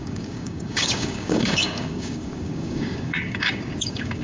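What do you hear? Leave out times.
Steel lug nuts being spun by hand onto the studs of an implement wheel hub: small scattered metallic clicks and clinks.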